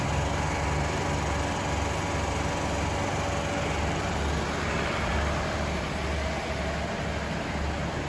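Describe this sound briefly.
Steady, continuous idling rumble with a low hum from a standing diesel express train at the platform, its engines or generators running while it waits to depart.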